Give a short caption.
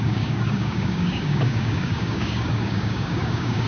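Steady low rumble of city traffic with a faint wash of street noise above it.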